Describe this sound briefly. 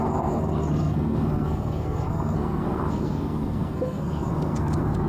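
A steady low engine hum over open-air noise, with short high chirps in quick runs of three or four.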